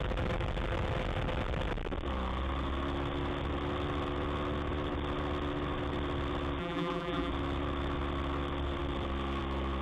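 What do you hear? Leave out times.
Wot 4 Mk3 radio-controlled model plane's motor and propeller running at high throttle, recorded from the wing. It is heard over heavy wind rumble on the microphone.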